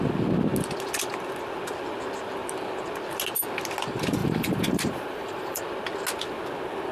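Cylindrical lithium-ion cells being pried out of an electric skateboard battery pack by hand. Scattered sharp metallic clicks and clinks from the cell cans and tabs come with two bursts of rustling from the torn plastic heat-shrink wrap, one at the start and one about four and a half seconds in.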